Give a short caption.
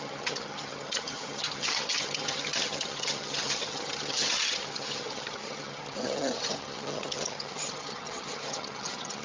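Three-week-old Newfoundland puppies eating scrambled eggs from a stainless steel pan: wet lapping and smacking with many small clicks, and a few louder scuffling bursts.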